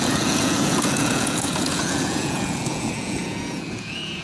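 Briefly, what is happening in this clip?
Thunder Tiger eMTA electric RC monster truck driving over gravel: its electric motor whines, rising and falling in pitch as the throttle changes, with tyres crunching on loose gravel.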